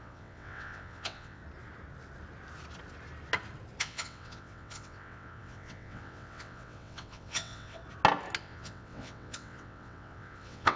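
Irregular metallic clicks and clinks of an open-end wrench working the bolts of the Haldex coupling's oil filter cover as they are loosened. The bolts come undone freely, not seized. A steady faint hum runs underneath.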